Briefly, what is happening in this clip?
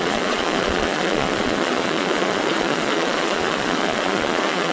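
Mountain river rushing: a steady, even noise of fast-flowing water.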